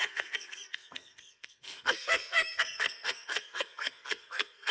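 High-pitched, fast snickering laughter, a string of quick giggles that pauses briefly and then starts again.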